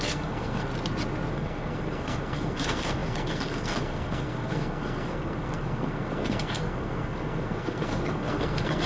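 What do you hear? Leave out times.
Packing tape and cardboard on a long shipping box being cut and pulled open by hand: scattered short crackling scrapes and rips, in small clusters with quiet gaps between.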